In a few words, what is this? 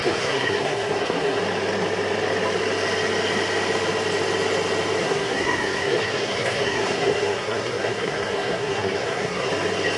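belt sander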